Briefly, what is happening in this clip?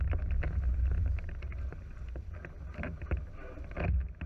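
Wind buffeting the microphone and water rushing along the hulls of a Nacra 5.0 sailing catamaran, a rough, gusty rumble with frequent knocks.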